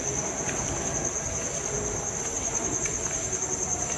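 Crickets trilling: a faint, steady, high-pitched chirring that runs on without a break, with a low rumble of the phone being carried underneath.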